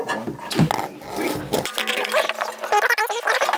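Men grunting with effort as they lift a heavy metal battery cabinet onto a steel wall bracket, with a sharp knock of metal on metal about half a second in and lighter clatter as it settles.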